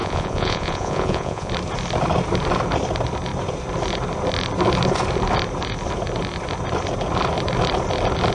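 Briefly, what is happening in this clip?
A vehicle travelling over an unpaved dirt road: a steady rumble of tyres on the rough surface, with frequent small rattles and clicks.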